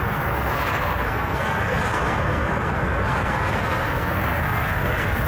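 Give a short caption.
Car driving at a steady road speed: even tyre and road noise over a low engine hum, with a few faint brief knocks.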